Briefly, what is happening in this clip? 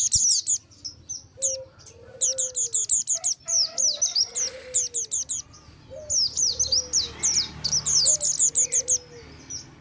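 Mountain white-eyes singing.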